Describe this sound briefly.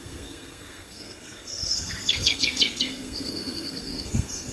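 Common nightingale singing: a string of short phrases of rapid repeated high notes with brief pauses between them, over wind buffeting the phone's microphone that gusts harder later on.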